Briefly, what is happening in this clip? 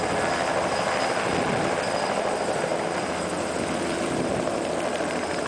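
Light helicopter's engine and two-blade rotor running continuously, a steady high whine over a low hum, as it lifts off and moves away.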